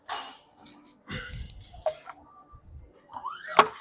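Cast-iron weight plate being carried and handled at a bench press bar: scattered scuffs and knocks, then a short squeak and a sharp metal clank near the end, the loudest sound.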